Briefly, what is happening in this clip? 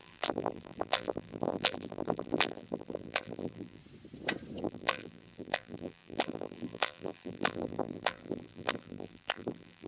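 Water sloshing and splashing in shallow water.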